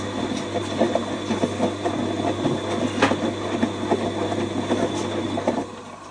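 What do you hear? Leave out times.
Whirlpool AWO12963S front-loading washing machine tumbling a load in its wash phase: the drum motor hums steadily with a faint high whine while wet laundry and water slosh and patter in the drum.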